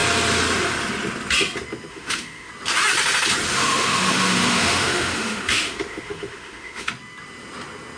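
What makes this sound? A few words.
car engine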